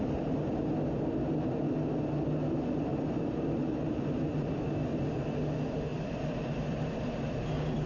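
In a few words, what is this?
jet engine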